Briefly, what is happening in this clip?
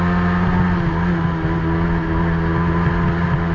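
Small youth ATV engine running at high, steady revs, heard close up from the quad itself over a constant rush of noise.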